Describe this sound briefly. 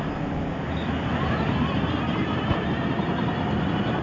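Heavy diesel earthmoving machinery running steadily under load.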